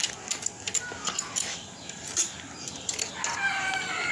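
Light, irregular metallic clicks and clinks of tools and parts being handled on the underside of a single-needle industrial sewing machine during cleaning of its clogged oil filter.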